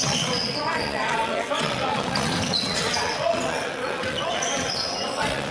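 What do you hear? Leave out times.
Basketball game sounds in a large, echoing gym: spectators talking and a basketball bouncing on the hardwood floor.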